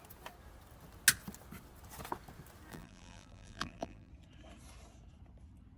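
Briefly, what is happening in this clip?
Cables and plastic interior trim being handled.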